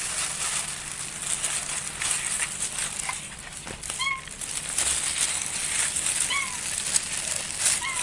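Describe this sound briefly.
Tissue paper and a plastic glove rustling and crinkling as hands handle newborn kittens and cut the umbilical cord with scissors.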